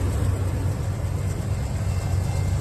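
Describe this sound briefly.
Freight train passing close by.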